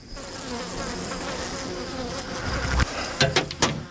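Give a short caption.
Blowflies buzzing around a decomposing pig carcass.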